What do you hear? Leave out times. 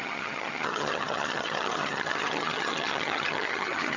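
Steady rushing water of a fast-flowing river swollen with flood water.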